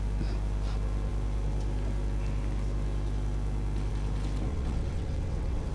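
Steady low hum of the chamber's microphone feed and room, with a few faint knocks and murmurs, and a brief louder sound near the end.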